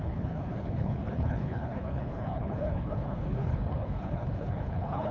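Floodwater rushing along a street, a steady dense rumble, with auto-rickshaw engines running through the water and people's voices calling over it, most clearly about four and a half seconds in.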